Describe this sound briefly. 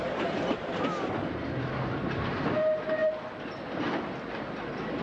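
Sóller tram car running along its track: a steady rattle and clatter of wheels on rails and the wooden car body.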